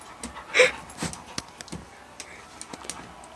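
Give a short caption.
A dog's claws clicking and scratching at a wooden lattice baby gate as it tries to get through.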